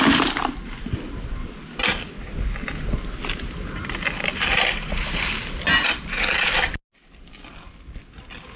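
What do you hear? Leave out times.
Hand digging in stony soil: metal tool blades striking and scraping earth and small stones.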